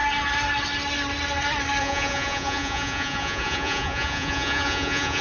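Electric 390 motor of an INTEY H105 remote-control boat running at a steady pitch, a constant whine as the small boat drives across the water.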